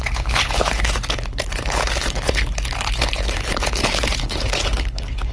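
Crackers' plastic wrapper crinkling and crackling as it is pulled open, full of small sharp crackles; it eases off near the end.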